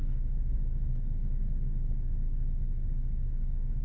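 BMW engine idling steadily, a low even rumble heard from inside the cabin.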